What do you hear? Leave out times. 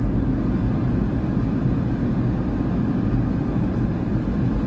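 Steady engine and airflow noise of an Airbus A380 in flight, heard from inside the cabin beside the wing, during the approach to landing.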